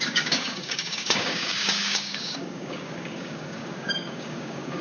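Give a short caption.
Stainless-steel wire hanger welding machine running through its forming and welding cycles.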